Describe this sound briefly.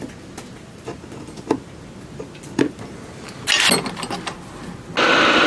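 Light clicks and knocks of a steel strap being handled.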